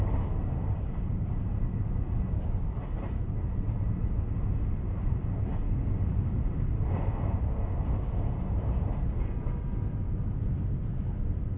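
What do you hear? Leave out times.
Train running along the rails: a steady low rumble of wheels and running gear with light clatter over it.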